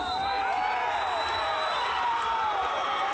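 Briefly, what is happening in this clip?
Spectators at a football match shouting and cheering, many men's voices calling out over each other.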